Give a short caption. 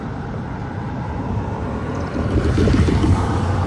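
A car driving past close by.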